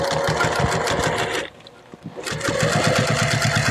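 Sewing machine stitching binding onto the edge of a fabric bag, running at a fast, even rhythm of needle strokes. It stops briefly a little before halfway, then starts stitching again.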